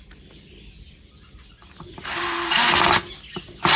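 Cordless drill/driver driving screws into the wooden front panel of a speaker box. After about two quiet seconds there is a run of about a second, a short pause, then a second, louder run near the end.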